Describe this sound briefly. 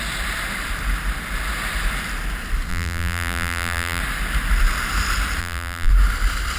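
Skis sliding over groomed snow, a steady hiss that swells and fades, under wind buffeting the microphone in low gusts.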